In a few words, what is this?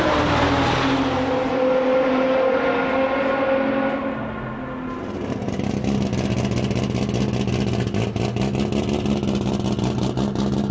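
car engine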